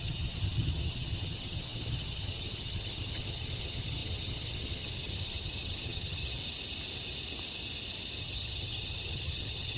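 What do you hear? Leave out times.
A steady insect chorus.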